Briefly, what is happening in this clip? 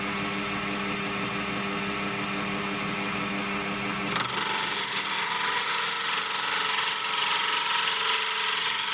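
Wood lathe running while a hand-held turning tool cuts a spinning wood sphere blank: a steady scraping cut over the motor's hum.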